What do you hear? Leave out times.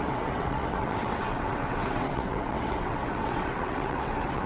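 MTR M-train electric multiple unit running at speed through a tunnel, heard from inside the train: a steady, loud rumble of wheels and running gear with a faint steady tone over it.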